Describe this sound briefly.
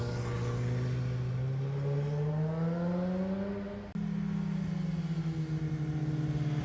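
Sport motorcycle engines as several bikes ride through a hairpin and accelerate away. The engine pitch climbs and falls and drops abruptly a few times.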